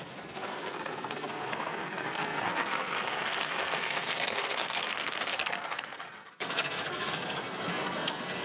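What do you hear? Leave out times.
Car-wash water spray pelting the windscreen and body of the car, heard from inside the cabin as a loud, steady hiss like heavy rain.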